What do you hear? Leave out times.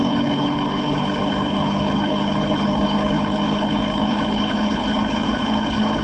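Electric motor driving a 3D-printed PLA spur gear train at high speed: a loud, steady mechanical whine made up of several steady tones, the strongest high and piercing.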